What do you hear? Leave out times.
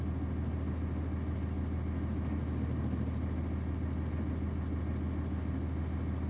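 Cummins ISC inline-six diesel of a 1999 NovaBus RTS transit bus, heard from on board.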